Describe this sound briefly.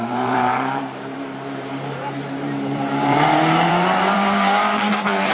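Toyota Starlet rally car's four-cylinder engine revving hard as it is driven through a tight course.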